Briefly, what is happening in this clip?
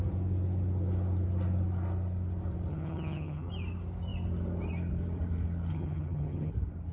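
Small airplane flying overhead.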